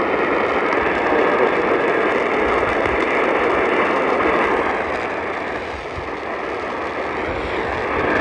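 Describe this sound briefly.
Static and hiss from a portable radio's speaker, tuned to a weak AM signal on 600 kHz, with a faint steady whistle under the noise.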